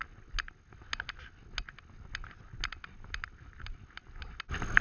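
A walking dog's claws clicking faintly and irregularly on stone paving, a few sharp clicks a second, over near silence. Near the end, louder outdoor background noise cuts in abruptly.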